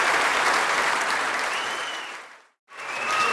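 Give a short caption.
A large audience giving a standing ovation, clapping steadily.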